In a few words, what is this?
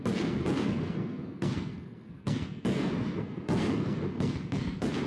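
fireworks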